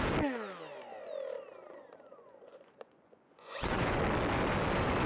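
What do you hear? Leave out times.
Electric motor and propeller of an Eachine Micro Skysurfer RC plane, heard close up through its onboard camera.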